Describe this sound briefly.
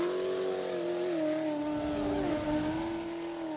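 C8 Corvette Stingray's twin-turbo pushrod V8 at full throttle on a drag-strip pass, the engine pitch climbing through each gear and dropping at each upshift.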